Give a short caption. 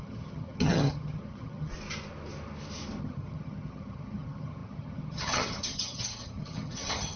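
Kitchen clatter.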